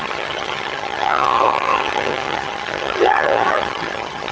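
Steady rush of a shallow river, with two short pitched calls over it, about a second in and again about three seconds in.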